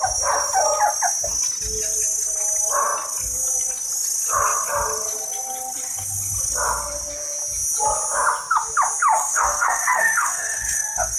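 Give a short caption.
Toy poodle puppies eating from a bowl.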